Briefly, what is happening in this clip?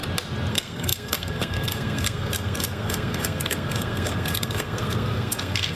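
Small screwdriver clicking and tapping on tiny screws and the laptop's metal and plastic parts as the optical drive board is unscrewed and lifted out, many light clicks over a steady room hum.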